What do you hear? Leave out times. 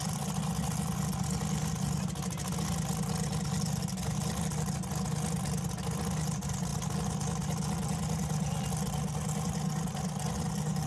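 Steve Morris-built V8 of a drag-racing streetcar idling loudly and steadily through its open rear exhaust outlets.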